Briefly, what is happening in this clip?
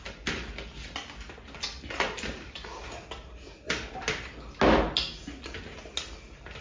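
Close-up eating sounds of two people eating chicken with their hands.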